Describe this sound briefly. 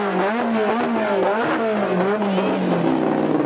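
A modified Proton Satria's engine and exhaust revved hard.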